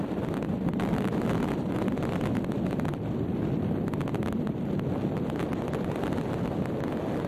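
Strong, gusty wind buffeting the camera microphone: a steady rushing noise with brief crackles, swelling in a gust about one and a half seconds in.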